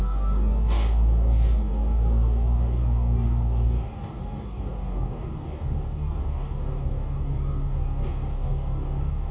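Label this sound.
bus engine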